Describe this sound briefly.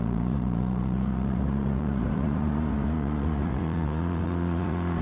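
1970 Honda CB175's small air-cooled parallel-twin engine heard from the rider's seat: it slows and idles, with one brief blip of the throttle.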